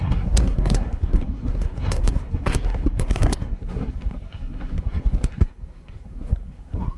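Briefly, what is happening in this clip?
Horse-drawn wagon clattering away on a dirt road.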